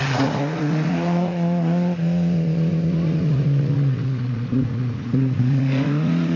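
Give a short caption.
Modified Group H slalom race cars, among them Opel Kadett C coupés, driven flat out through the gates one after another.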